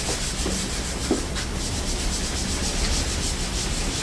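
Whiteboard being erased: faint, soft rubbing of repeated wiping strokes across the board's surface.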